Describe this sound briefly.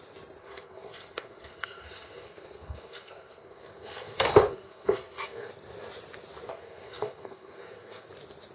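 Small metallic clicks and taps from hands handling a Shimano Nexus hub's cassette joint and shift cable.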